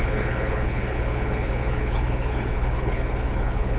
Soundscapes > Urban
AMBCnst Calm Sunday at the Verkö industrial area with light rain, Karlskrona, Sweden
Recorded 14:05 21/04/25 On this rainy Sunday there’s very few people around, rarely any cars. In the beginning a construction elevator descends. Afterwards there’s little activity in the background; Some seagulls, the outflow of a ventilation duct, and other quiet activity. The recording is made at a desolate bus station and thus the sound of rain falling on the plastic roof is heard. Zoom H5 recorder, track length cut otherwise unedited.
Daytime, Elevator, Light, Rainy, Duct, Industry, Ambience, Field-Recording, Rain, Ventilation, Sunday, Seagulls, Station, Sweden, Verk, Karlskrona, Dripping